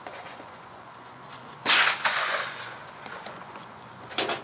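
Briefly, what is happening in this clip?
Three gunshots.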